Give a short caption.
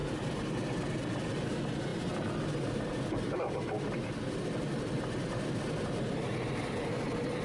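Steady rush of airflow around an Astir CS 77 glider's canopy and airframe, heard from inside the cockpit as it descends on its landing approach with the landing gear extended. There is no engine.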